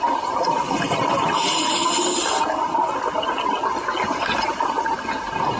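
Scuba diver's regulator exhaust underwater: one exhalation bubbles out with a hissing rush about a second in and lasts about a second, over a faint steady hum.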